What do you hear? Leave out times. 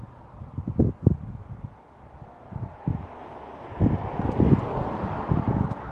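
Wind buffeting the microphone in irregular low gusts over a steady rushing hiss.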